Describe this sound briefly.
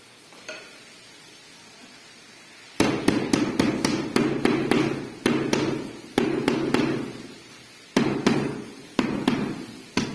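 Rubber mallet tapping a large floor tile down into its mortar bed to bring it level.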